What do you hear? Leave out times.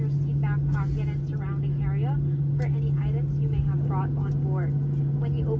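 Jet airliner engines heard inside the cabin while the aircraft slows and taxis after landing.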